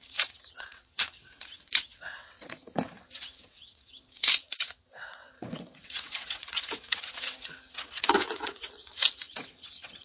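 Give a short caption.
Dry sticks and twigs snapping sharply and irregularly as they are broken by hand, with dry brush rustling and scraping as it is dragged and piled.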